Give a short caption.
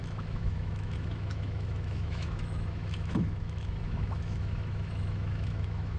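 Boat engine idling with a steady low hum.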